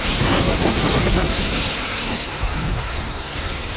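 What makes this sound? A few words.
gas release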